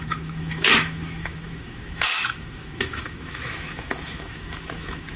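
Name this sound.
slime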